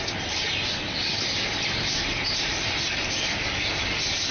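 Pot of mutton yakhni broth simmering on a gas stove, bubbling with many small irregular pops over a low steady hum.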